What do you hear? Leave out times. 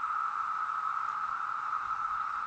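Chorus of periodical cicadas: a loud, steady droning buzz held at one pitch, with now and then a single call sliding down in pitch.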